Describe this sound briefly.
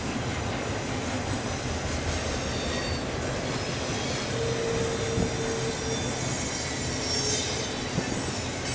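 Double-stack intermodal container train rolling past, its cars giving a steady rumble while the steel wheels squeal in thin, high tones that drift in pitch.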